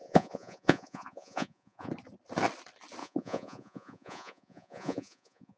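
Cardboard package being cut and torn open by hand: a run of irregular rips, scrapes and sharp clicks.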